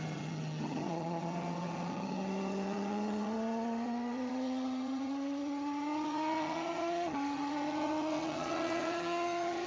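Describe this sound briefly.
BMW S1000RR's inline-four engine under hard track riding, its pitch climbing and falling through the corners. Its note drops abruptly at a few gear changes, and wind rushes over the microphone.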